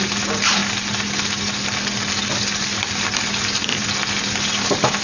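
Shrimp sizzling in olive oil in a frying pan: a steady frying hiss with a few light clicks, over a steady low hum.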